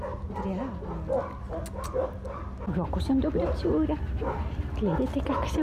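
A husky-type dog whining in short calls that bend up and down in pitch; they are soft at first and come more often in the second half.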